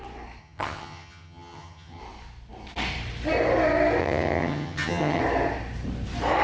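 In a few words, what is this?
human voice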